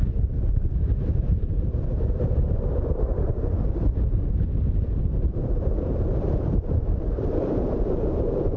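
Twin-engine widebody jetliner at takeoff thrust, a heavy steady rumble from its engines as it rolls away down the runway. Strong gusty wind buffets the microphone throughout.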